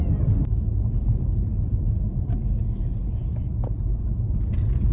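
Steady low road and engine rumble heard inside the cab of a pickup truck driving on a paved road.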